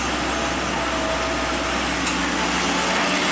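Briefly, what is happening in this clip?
John Deere tracked excavator's diesel engine running steadily as it digs, with a high whine that wavers slightly in pitch.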